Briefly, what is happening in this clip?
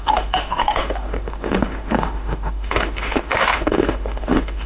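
Hard ice cubes being bitten and chewed: sharp, crisp crunches and cracks that come in clusters as each piece is broken up in the mouth.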